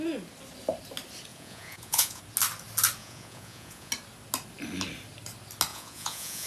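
Crisp pani puri shells being cracked open and chewed, with a metal spoon scraping and clinking in a ceramic bowl: a run of sharp separate clicks and crackles.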